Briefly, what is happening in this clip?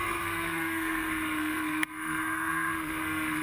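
Inline-four sportbike engine heard onboard at track speed, its revs climbing and falling as it pulls out of corners and slows into them.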